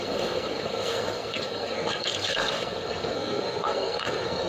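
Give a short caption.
Metal ladle clinking and scraping against a metal cooking pot while vermicelli is stirred into boiling water. There are scattered knocks throughout.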